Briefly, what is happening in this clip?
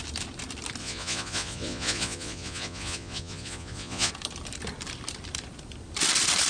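Rubber-band-powered ornithopter's flapping wings.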